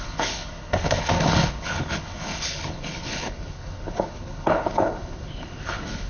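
Handling noise of a plastic compartment box being put away on a wooden cupboard shelf: a rustling scrape about a second in, then three sharp knocks between about four and five seconds in.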